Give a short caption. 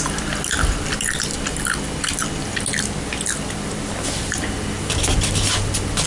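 Close-up chewing and crunching of fried food.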